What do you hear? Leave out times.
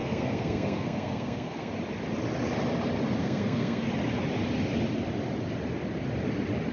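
Wind buffeting the microphone over the wash of surf breaking on the beach.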